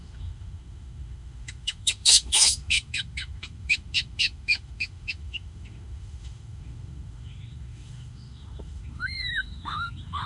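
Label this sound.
monkey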